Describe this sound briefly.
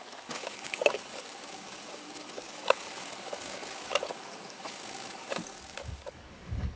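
Hand work on a wooden workbench: a plastic bottle being handled and a screw bar clamp being tightened, with many scattered light clicks and taps.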